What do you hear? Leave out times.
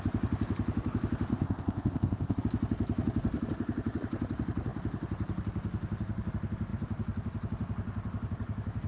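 Yamaha YBR 125G's single-cylinder four-stroke engine idling steadily through a modified SC Project cut exhaust.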